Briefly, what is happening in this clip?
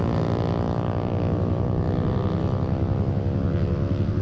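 Motorcycle engines.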